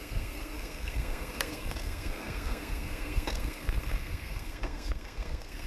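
Mountain bike riding fast down a dirt trail: a heavy, gusting wind rumble on the microphone over tyre and frame noise, with a few sharp clicks and knocks as the bike rattles over rocks.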